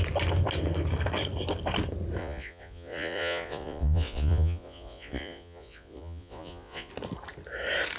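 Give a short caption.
A person chewing and biting butter chicken with butter naan, close to the microphone, in irregular wet mouth sounds and clicks with a few louder bites.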